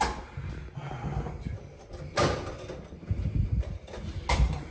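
Handling noises in a small room: a few sharp knocks and clatters, the loudest about two seconds in, with low rustling between them.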